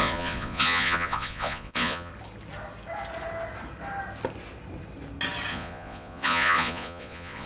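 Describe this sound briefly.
Wire skimmer clanking and scraping against a metal wok as boiled chicken blood curds are scooped out of the hot water.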